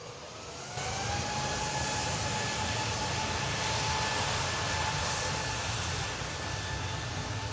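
IndiGo narrow-body jet airliner's engines spooling up for takeoff: a rising whine that levels off into a steady, loud jet noise about one and a half seconds in, with a sudden jump in loudness about a second in.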